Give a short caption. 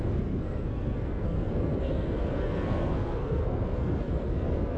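Steady rush of wind on the microphone and road noise from a bicycle riding through city traffic, with a few faint, brief high-pitched tones.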